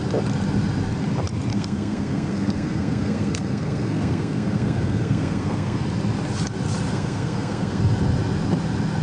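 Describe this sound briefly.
Car cabin noise while driving: a steady low rumble of engine and tyres on the road.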